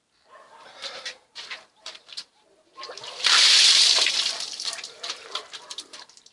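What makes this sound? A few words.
bucket of water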